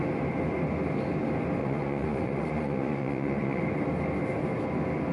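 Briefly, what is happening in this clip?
Inside the carriage of a passenger train running at speed: the steady rumble of the wheels on the rails and the running carriage, with a steady tone running through it.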